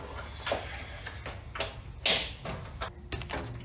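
Scattered light clicks and knocks of tools and parts being handled in a car's engine bay during disassembly, with one sharper knock a little past halfway.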